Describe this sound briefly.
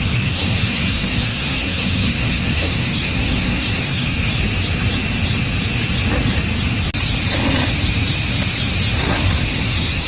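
Steady chorus of crickets or similar insects trilling high and fast, with a few light knocks and clicks scattered through it.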